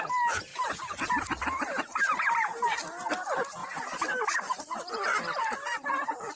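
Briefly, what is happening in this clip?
Backyard chickens clucking.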